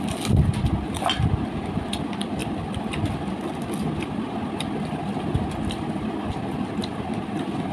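Eating sounds: chewing and fingers picking at fried fish, with scattered small wet clicks and smacks over a steady background hum. A dull thump about half a second in is the loudest sound.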